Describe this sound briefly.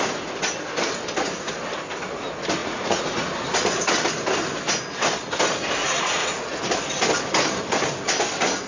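Tank cars of a metre-gauge freight train rolling past close by, their wheels clattering steadily over the rail joints, with a few brief high-pitched wheel squeals.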